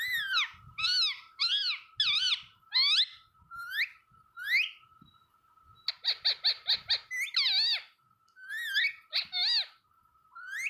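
Pet parrot calling: a string of short squawks that rise and fall in pitch, with a quick chattering run of about ten notes around the middle, then more squawks.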